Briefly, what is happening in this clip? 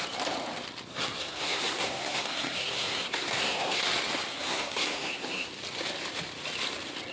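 Thin plastic shopping bag rustling and crinkling as it is pulled and tucked over a trailer axle's wheel spindle and brake assembly.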